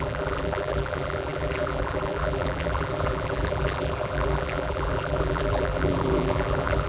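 Steady trickling and gurgling of water in a small backyard water feature, with a steady low hum underneath.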